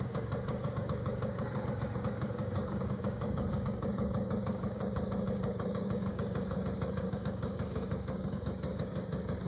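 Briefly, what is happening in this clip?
Honda EZ-9 mini bike's small two-stroke engine idling steadily on its stand, its exhaust pulsing evenly.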